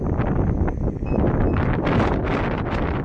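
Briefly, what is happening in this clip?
Wind buffeting the microphone of a rider on an electric unicycle. Between the gusts the unicycle's motor gives a steady whine, with short high beeps in small groups.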